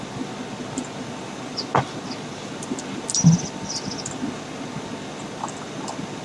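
Computer mouse clicking: one sharp click about one and a half seconds in, with a few fainter clicks around it over quiet room tone.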